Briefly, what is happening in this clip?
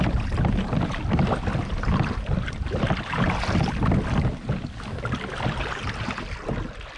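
Water slapping and splashing against the hull of a plastic sit-on-top fishing kayak, with wind buffeting the microphone.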